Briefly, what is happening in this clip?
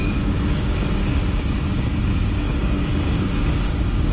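Helicopter in flight heard from on board: a steady, loud low rumble of rotor and engine with several steady high whining tones from the turbine on top.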